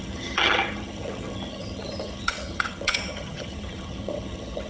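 A metal utensil knocking against a glass mixing bowl: one louder knock about half a second in, then three light clinks in quick succession around the middle, over a steady low hum.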